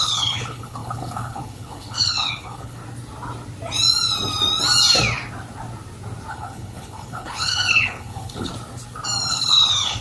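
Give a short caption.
Kitten mewing over and over.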